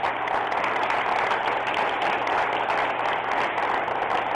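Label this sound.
applause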